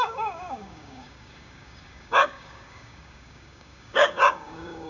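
Dog barking: two quick barks that trail into a wavering, falling whine, then a single sharp bark, then two more barks near the end that trail off into another falling whine.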